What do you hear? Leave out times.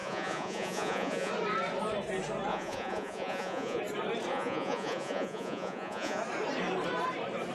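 Crowd chatter: many spectators talking at once in a large hall, a steady mass of overlapping voices.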